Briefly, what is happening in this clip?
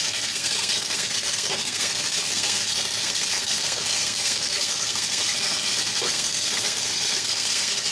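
Electric arc welding on a small pipe.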